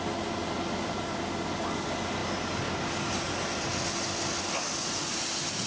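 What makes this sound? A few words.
water spray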